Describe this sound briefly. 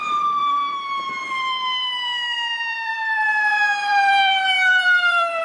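Ambulance siren on a slow wail, rising and falling in long sweeps.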